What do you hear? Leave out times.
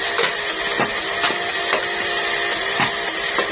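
Small electric motor in a homemade cardboard Stoner 63 replica gun running in automatic fire.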